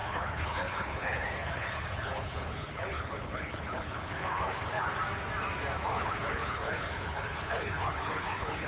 Unnamed Road, Derby, UK - British Motorcycle Grand Prix 2004 ... 125 warm up ...
British Motorcycle Grand Prix 2004 ... 125 warm up ... one point stereo mic to minidisk ...